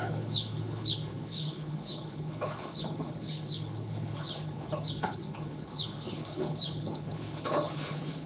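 A small bird chirping over and over, short falling high notes about two a second, faint, over a steady low hum and a few light knocks.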